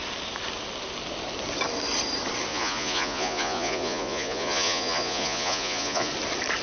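Hot oil poured over dried chili flakes, sesame seeds and ground spices in a ceramic bowl, sizzling steadily as it fries the chili, while chopsticks stir the mixture with a few light clicks.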